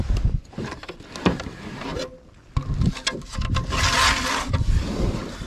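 Knocks, clicks and scrapes of gear being handled against a plastic fishing kayak's hull, as a fish-measuring board is moved about, with a short hissing rush about three and a half seconds in.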